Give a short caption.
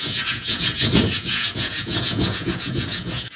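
A hand rubbing a rusty steel knife blade with a cloth in quick back-and-forth strokes, cleaning the metal. It comes in two long bouts with a quiet pause between them.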